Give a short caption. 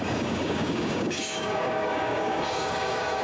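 Freight train passing close by. The diesel locomotive's horn sounds three more times as it moves away: a long blast, a shorter one.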